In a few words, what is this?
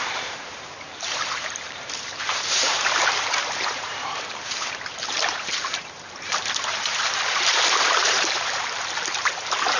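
waves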